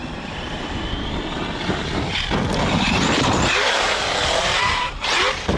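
Traxxas Sledge brushless electric RC monster truck driven hard across dirt: motor whine and tire noise grow louder as it nears, peak a little past three seconds, then fade, with a couple of brief knocks near the end.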